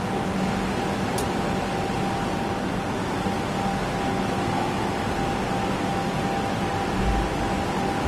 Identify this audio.
Soundscapes > Urban
Recording the moment of waiting the train when you had bought the train ticket we record the zone of the train tracks